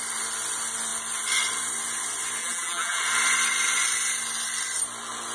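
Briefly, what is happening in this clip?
Harbor Freight 1x30 belt sander running with a steel knife blade held against the belt: a steady, high grinding hiss of steel on the abrasive over the motor's hum.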